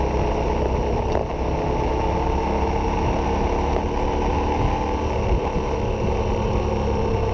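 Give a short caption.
KTM 1190 Adventure's V-twin engine through a Wings aftermarket exhaust, running under steady throttle at road speed, with the revs drifting gently up and down.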